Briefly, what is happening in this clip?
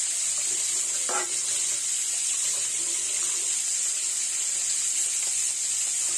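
Tap water running steadily as a plate is rinsed, over the continuous sizzle of fish frying in hot oil.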